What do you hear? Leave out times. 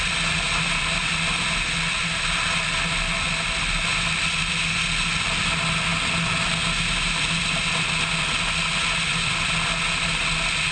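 Motorcycle engine running steadily at cruising speed with wind rushing over a bike-mounted camera.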